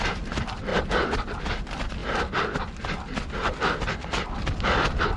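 A runner panting hard in rhythm with quick footfalls on a trail, mid-race at canicross pace.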